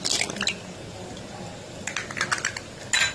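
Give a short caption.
Eggs being cracked against a glass bowl: about six sharp taps spread out, two of them leaving a brief glassy ring, with smaller clicks between.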